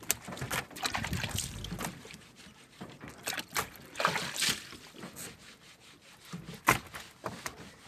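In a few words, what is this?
fishing boat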